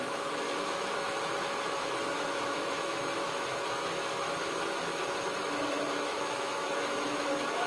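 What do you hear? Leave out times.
Whacheon WL460 centre lathe running under power during a test cut, a steady mechanical whir with several steady tones from the headstock and gearing.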